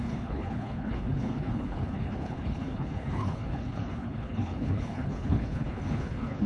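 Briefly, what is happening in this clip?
Seoul Line 1 subway train running underground, heard from inside the car: a steady rumble of wheels on rail with a faint running whine.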